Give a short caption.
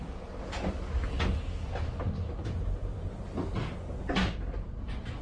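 Passenger railcar's steady low rumble, with frequent short knocks and clunks scattered through it.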